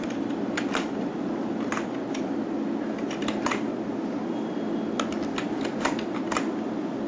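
Scattered light clicks from computer input devices while on-screen writing is erased, about a dozen at irregular intervals, over a faint steady hiss.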